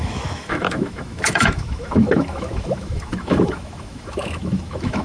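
Small waves slapping and knocking irregularly against the hull of a small drifting boat, over a low wind rumble.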